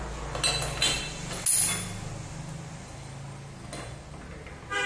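Steel parts and tools clinking and knocking against a steel lathe fixture as they are handled, with one sharp ringing clink about one and a half seconds in and a brief pitched ring near the end.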